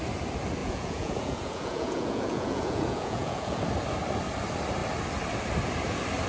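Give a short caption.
Ocean surf breaking and washing up the beach, a steady rushing noise with no pauses.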